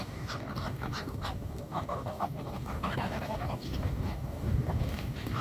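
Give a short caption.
A flock of geese, mostly greylag geese, honking and calling close by, many short calls overlapping.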